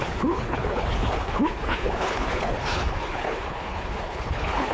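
Rushing water of a shallow river running over riffles: a steady noisy wash. Two short rising sounds come in the first two seconds.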